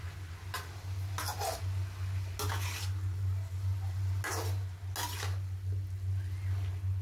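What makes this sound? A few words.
wok stirring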